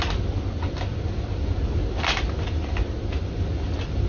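A few short clicks and taps of a hard plastic toy bank being handled and turned over, the loudest about halfway through, over a steady low hum.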